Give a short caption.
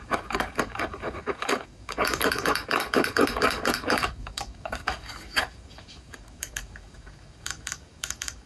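Slime being mixed and squished.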